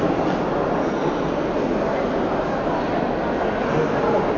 St Petersburg, Russia, Hermitage - People
9 August, 16:46